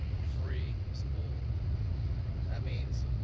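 Steady low drone of an idling boat engine, with faint voices in the background.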